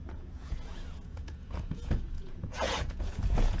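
Plastic shrink-wrap being ripped off a sealed box of baseball cards: a few light handling knocks, then a loud tearing rasp for about the last second.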